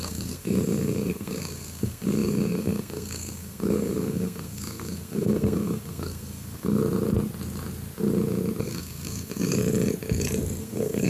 Sound effects > Animals
Purring Tomcat 2
Cute relaxing purring sound from a big tomcat
cat-sounds, purring